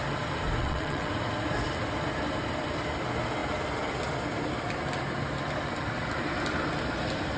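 1999 TRAK DPM 3-axis CNC mill running a demonstration program: a steady machine hum, with a low motor drone that comes in for stretches of a second or so as the Z axis moves the head down.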